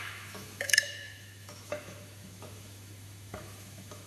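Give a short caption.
Glass test tubes clinking and tapping as they are handled in a wooden rack.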